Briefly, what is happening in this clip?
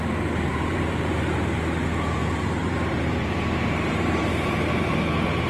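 A plane's engine and propeller droning steadily, heard from inside the cabin, with a deep hum and an even roar that does not change.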